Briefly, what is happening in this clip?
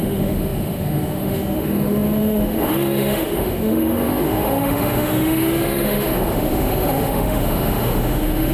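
Lamborghini Gallardo's V10 engine driven hard, heard from inside the cabin, its pitch rising and falling repeatedly through acceleration, gear changes and lifts off the throttle.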